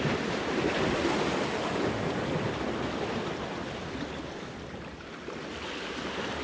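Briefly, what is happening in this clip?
Sea waves washing and breaking against shoreline rocks, the surge swelling and easing, with some wind on the microphone.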